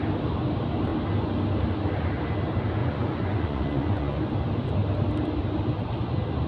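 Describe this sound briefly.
FGC electric commuter train at an underground station platform: a steady hum with a faint high whine, echoing in the station.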